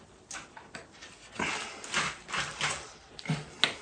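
A hex key turning in a Domino XL connector as it draws a birch stair stringer splice tight. About one and a half seconds in come six faint, short creaks and clicks, spaced irregularly.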